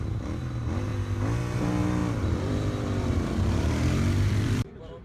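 Royal Enfield 650 parallel-twin motorcycles running loudly as they ride up, with voices over the engine sound. The sound cuts off abruptly about four and a half seconds in.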